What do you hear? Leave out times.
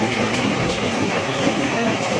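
Heavy rain pouring down steadily, with water streaming off the edge of a roof.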